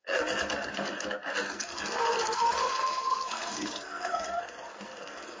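Innova Classic 22-inch longarm quilting machine stitching, starting suddenly after a short silence with a rapid patter of needle strokes over a wavering motor hum.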